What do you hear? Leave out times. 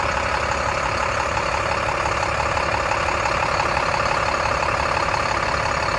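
Diesel engine of a 2004 International box truck idling steadily.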